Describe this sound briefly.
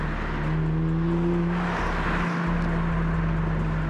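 Infiniti G37's 3.7-litre V6 running steadily under way over heavy road and tyre noise.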